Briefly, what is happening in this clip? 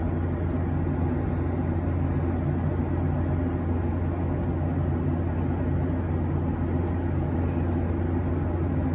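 Steady cabin noise inside a Boeing 737-800 in flight: a constant low hum from its CFM56-7B turbofan engines over the even rush of air along the fuselage.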